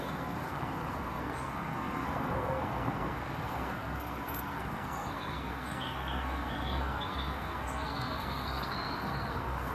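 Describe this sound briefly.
Steady outdoor background noise, a low hiss and rumble.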